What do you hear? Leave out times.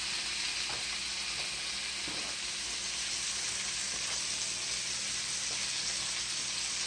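Blackened chicken breasts sizzling steadily in hot fat in a cast iron skillet.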